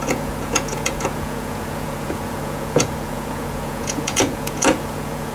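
A few faint, scattered small metallic clicks, the clearest about three seconds in and again near the end, as a tool is touched across a motherboard's power-switch header pins to start it. No fan spins up, because the power supply being tested is dead.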